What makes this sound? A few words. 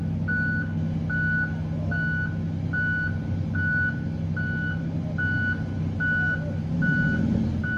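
reversing alarm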